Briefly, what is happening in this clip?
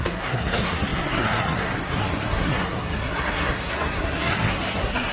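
Norfolk Southern covered hopper cars of a grain train rolling past: steady wheel-on-rail rumble with scattered clicks from the wheels.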